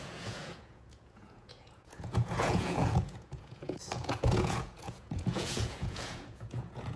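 Scissors cutting and tearing open a cardboard package, in several noisy bursts of ripping with short pauses between them.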